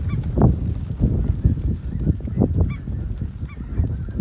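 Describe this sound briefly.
Snow geese calling: short, high honks scattered throughout, over wind buffeting the microphone.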